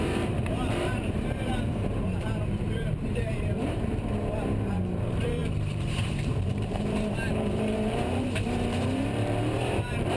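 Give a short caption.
A BMW E36 rally car's V8 engine, heard from inside the cockpit and driven hard along a special stage. The engine repeatedly revs up in pitch, drops back at each gear change, and falls away where the car slows for bends.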